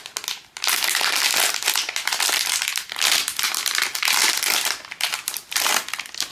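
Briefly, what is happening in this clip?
Packaging crinkling and crumpling as it is handled and opened by hand, in repeated bursts with short pauses between them.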